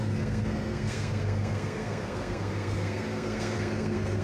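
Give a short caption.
V-S45 cable granulator running: a steady machine hum with a constant low drone.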